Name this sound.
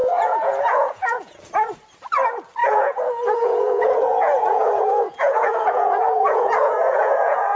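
dog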